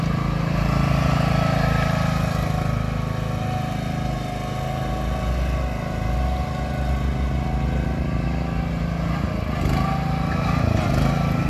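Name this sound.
small engine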